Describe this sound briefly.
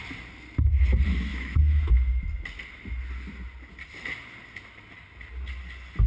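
Ice hockey play heard from inside the goal: scattered sharp clacks of sticks and puck and heavy low thuds of the goalie's pads and skates on the ice close by, over a steady rink hum.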